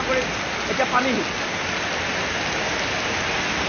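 Heavy rain pouring steadily, an even hiss of water, with a voice heard briefly in the first second and a half.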